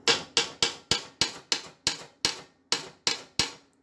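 Metal paint-mixer paddle knocking repeatedly against the rim and side of a large metal cooking pot, sharp ringing knocks about three times a second.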